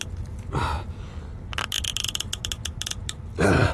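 Cap of a rice-wine bottle being twisted open: quick trains of ratcheting clicks, a short one at the start and a longer one from about one and a half to three seconds in.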